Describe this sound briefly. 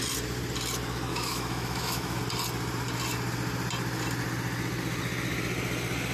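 Heavy diesel engines of asphalt-paving machinery running steadily at a constant speed.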